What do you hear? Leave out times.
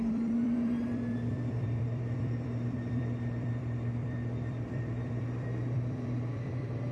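Rear-mounted Rolls-Royce BR715 turbofan of a Boeing 717-200, heard from the cabin seat beside it, spooling up to takeoff thrust.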